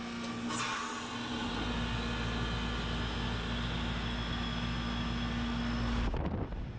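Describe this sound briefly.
AirEase Concept 1000 heat pump outdoor unit running through a defrost cycle: a steady hum.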